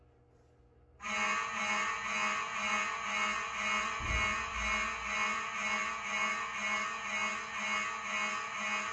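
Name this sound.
fire alarm horn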